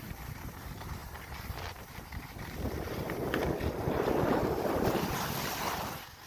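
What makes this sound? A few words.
wind noise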